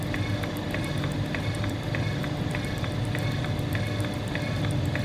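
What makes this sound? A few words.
machinery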